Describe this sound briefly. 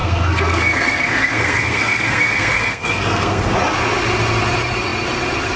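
Metal lathe running with a cast-iron meat grinder body turning in its chuck.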